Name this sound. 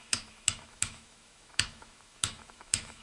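hammer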